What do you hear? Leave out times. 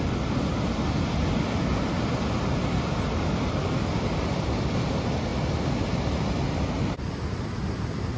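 Steady, loud rush of falling water from the cascades of Tahquamenon Falls' lower falls. Its level and tone jump abruptly several times.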